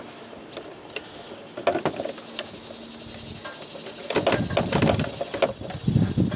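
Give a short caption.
Scattered clicks and light knocks of hands working a leather belt onto a treadle sewing machine's lower drive wheel.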